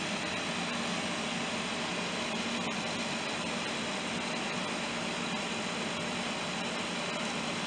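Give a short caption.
Steady, loud running of a fire engine's pump pushing water through a hose line, mixed with the rush of the high-pressure stream.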